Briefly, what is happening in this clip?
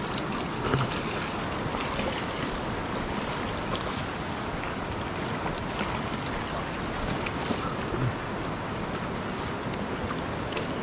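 Steady rush of river water running over rocks, with a few faint light clicks now and then.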